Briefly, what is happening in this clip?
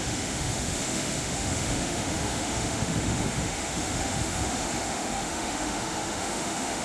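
Ocean surf breaking under a coral rock arch and washing up a sand beach, a steady rushing wash. Wind rumbles on the microphone now and then.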